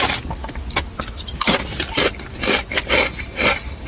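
A person chewing a mouthful of crunchy ridged potato chips: a string of short crunches, the strongest a little under halfway through, then fainter ones.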